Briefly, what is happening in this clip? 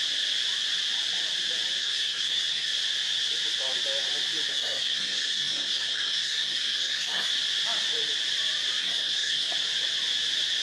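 Steady, high-pitched chorus of insects running without a break.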